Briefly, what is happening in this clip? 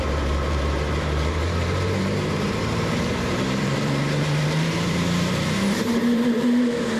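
International Harvester pulling tractor's engine running at a steady speed.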